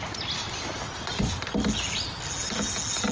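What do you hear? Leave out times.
Water sloshing and splashing, broken by several brief sharp knocks and rustles.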